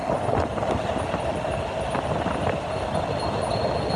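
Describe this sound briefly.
Surf breaking along a sandy beach, a steady wash of waves.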